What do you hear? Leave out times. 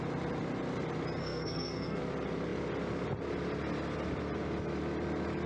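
Yamaha underbone motorcycle's small single-cylinder engine running as the bike rides along, its pitch climbing slowly in stretches as it picks up speed, over a steady rush of wind and road noise.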